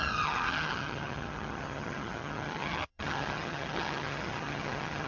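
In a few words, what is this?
siren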